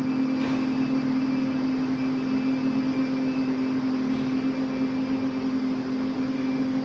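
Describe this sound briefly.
A group humming the bhramari pranayama (bee breath), a closed-mouth "Om" held as one long, steady, low drone. Several voices hum at slightly different pitches.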